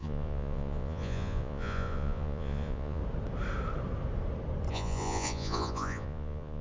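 A steady low rumbling background with a few faint, short breathy sounds over it.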